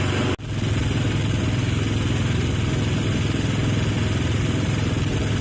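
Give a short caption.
Small engine of a katinting outrigger boat running steadily under way.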